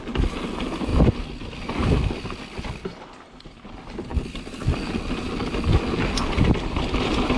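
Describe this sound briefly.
Marin Rift Zone 2 full-suspension mountain bike being ridden over a dirt trail: a rough rushing of tyres and wind, broken by repeated knocks and rattles as the bike hits bumps.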